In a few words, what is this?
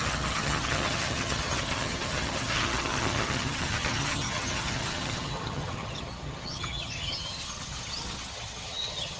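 fountain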